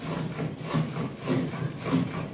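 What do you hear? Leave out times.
Hand-milking a water buffalo: rhythmic squirts of milk hissing into a steel bucket as the teats are stripped, one stroke after another at an even pace.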